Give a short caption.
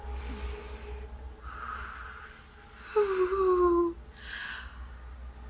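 A woman's breathy exhales and sighs, several in a row.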